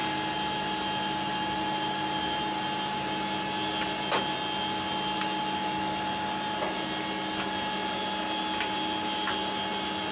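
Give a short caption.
Steady hum of space station cabin ventilation and equipment, with several constant tones.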